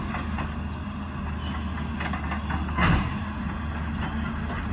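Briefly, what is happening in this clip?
Caterpillar 320 hydraulic excavator's diesel engine running steadily as it works, a low even drone.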